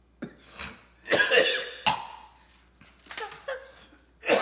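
A man coughing in several short bouts, reacting to the foul taste of a spoiled-milk flavoured Bean Boozled jelly bean.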